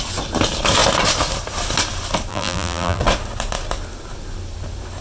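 Folded paper instruction leaflet rustling and crinkling as it is handled, in short scattered crackles with one sharper click a little past three seconds in. The rustling dies away after about four seconds.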